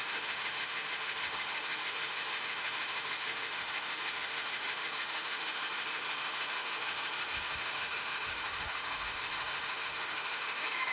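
Airless paint sprayer running while being primed with water, its pump drawing water up the suction hose and pushing it out of the drain hose into a bucket: a steady rasping hiss that gets louder and more rhythmic near the end.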